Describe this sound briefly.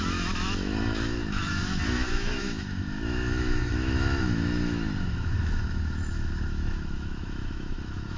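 Off-road motorcycle engine running hard through a race, its pitch rising and falling as the throttle opens and closes, with scattered knocks and clatter.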